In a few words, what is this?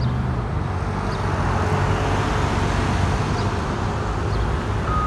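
backup alarm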